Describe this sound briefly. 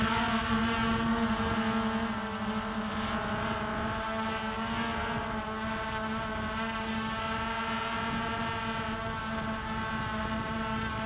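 Hubsan H109s X4 Pro quadcopter's motors and propellers spinning up for takeoff.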